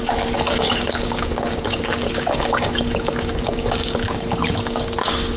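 Cold bottled water being poured into a pot of hot gumbo, faint, heard as many small irregular splashes and drips over a low steady hum.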